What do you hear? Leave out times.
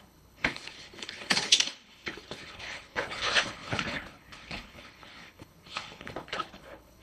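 Paper rustling as a large rolled sheet is pulled out of a cardboard tube and unrolled.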